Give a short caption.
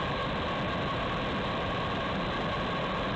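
LandSpace rocket engine with a niobium alloy nozzle firing steadily on a test stand: a loud, unbroken rushing noise with a steady high tone running through it.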